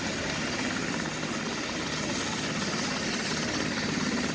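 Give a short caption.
Presidential helicopter's turbine engines running on the ground: a steady rush with a thin high whine, unchanging throughout. Air Force One's jet engines, fading as it climbs away, may add to the rush.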